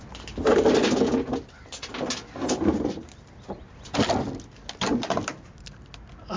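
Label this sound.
movement noise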